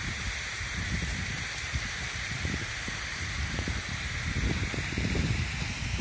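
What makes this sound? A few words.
fountain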